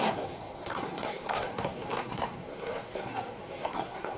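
Handling noise on an old radio-cassette's chassis and circuit board: a brief rustling burst at the start, then irregular small clicks and taps, about a dozen, some with a faint high ping.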